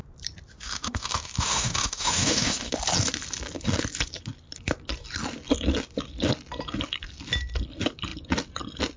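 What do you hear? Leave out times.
Close-miked crunching and chewing of crispy grilled beef large intestine (tongdaechang), its fried casing crackling in dense bursts.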